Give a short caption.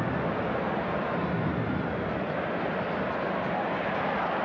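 Football stadium crowd noise: many spectators shouting and calling at once, rising and falling with the play.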